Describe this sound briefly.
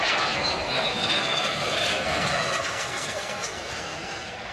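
Alpha Jet trainers' twin Larzac turbofan engines running on landing approach with gear down: a steady jet rush with a high whistle that slides down in pitch as each jet passes.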